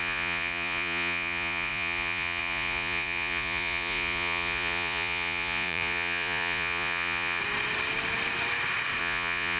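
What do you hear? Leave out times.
Sport motorcycle engine running hard around a race track, its pitch rising and falling repeatedly with throttle and gear changes, under heavy wind rush on the rider's camera.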